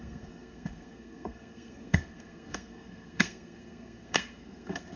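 French horn case being handled as the horn is packed away: a series of about seven sharp clicks and knocks, spaced roughly half a second to a second apart, the loudest a little after two seconds and about three and a half seconds in.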